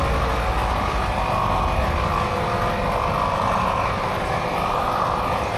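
A steady low mechanical drone with a faint hum running through it, swelling slightly in the middle.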